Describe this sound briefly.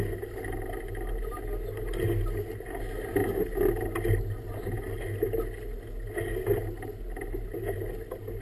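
Choppy river water sloshing against a boat's hull right beside the microphone.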